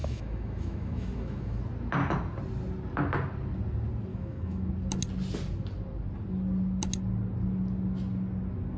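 Crockery clinking: two ringing knocks, then two pairs of short sharp clicks, over a low steady hum.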